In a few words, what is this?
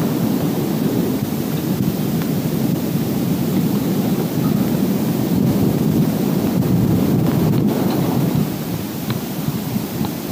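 wind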